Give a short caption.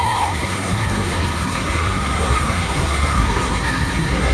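A train running with a steady low rumble.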